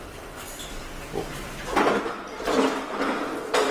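Lift arriving and its doors sliding open: a rumbling, rattling run starting about halfway in and ending with a click near the end.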